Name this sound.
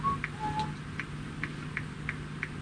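whistling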